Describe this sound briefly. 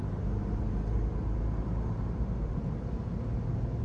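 Mazda MX-5's four-cylinder engine and tyre noise heard from inside the cabin while cruising, a steady low drone.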